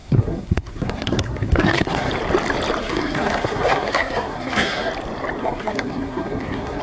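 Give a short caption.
Seawater sloshing and splashing at the surface around a camera in a waterproof housing, heard as a continuous rushing wash.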